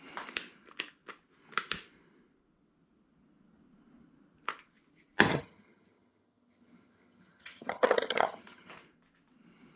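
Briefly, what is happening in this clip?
Handling noises of tools and small parts: a quick run of sharp clicks and knocks with some rustling.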